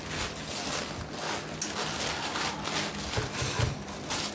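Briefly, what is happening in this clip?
Tissue paper rustling and crinkling as a gift is unwrapped by hand.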